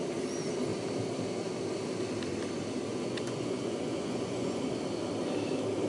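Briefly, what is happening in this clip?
Steady running noise of a passenger train heard from inside the carriage: the low rumble of wheels on the rails. A few faint, short high squeaks and clicks come through now and then.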